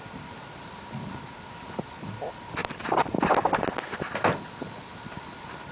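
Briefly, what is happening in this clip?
Footsteps and scuffs on the bare, stripped floor of a gutted bus body: irregular knocks and clicks.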